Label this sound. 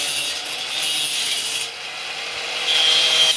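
angle grinder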